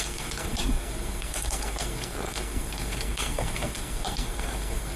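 Computer keyboard typing: quick, irregular keystroke clicks, fairly faint.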